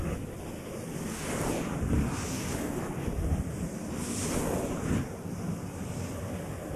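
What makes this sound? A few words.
ear massage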